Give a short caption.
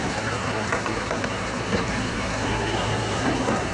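A vehicle engine idling with a steady low hum, under faint voices.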